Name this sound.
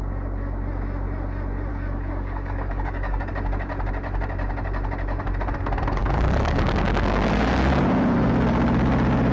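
tractor engine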